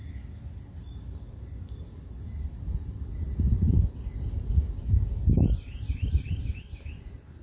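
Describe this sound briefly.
Wild birds singing.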